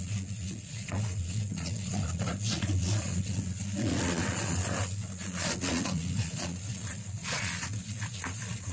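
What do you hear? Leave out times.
Sheet of aluminium-faced foam insulation rustling and rubbing as it is pushed up and fitted between wooden roof battens against the minibus roof, with scattered short scrapes and taps, over a steady low hum.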